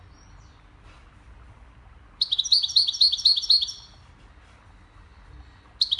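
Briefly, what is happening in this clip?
European goldfinch singing.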